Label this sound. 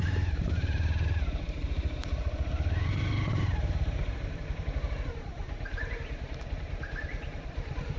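motorcycle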